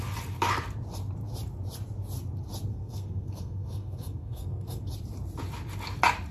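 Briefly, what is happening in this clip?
Soft, scattered rustles and crinkles of hands working through hair with a plastic bag or glove, over a steady low hum.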